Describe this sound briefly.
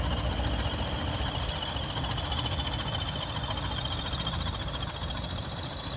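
Two Class 20 diesel locomotives, each with an English Electric eight-cylinder turbocharged engine, rumbling past slowly with a high, steady turbocharger whistle over the engine note.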